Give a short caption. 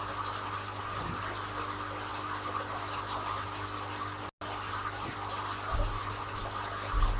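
Steady running and bubbling water of an aquarium's filter outflow and air bubbles breaking the surface, with a low steady hum underneath.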